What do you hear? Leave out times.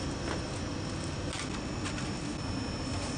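Steady hum of bakery kitchen machinery such as fans and ventilation, with a thin high whine over it. A few light clicks and knocks cut through.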